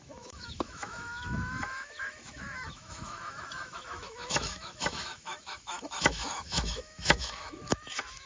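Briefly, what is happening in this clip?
Chickens clucking in short, pitched calls.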